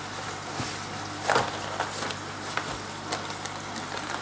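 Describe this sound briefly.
Steady low hum of aquarium pumps and filters, with a few short crinkles and snips as plastic fish-shipping bags are handled and cut open with scissors.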